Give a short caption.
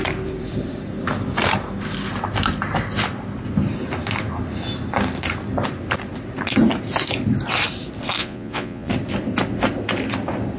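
Close-miked chewing and biting of Indian sweets.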